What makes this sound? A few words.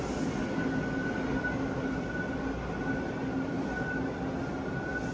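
subway train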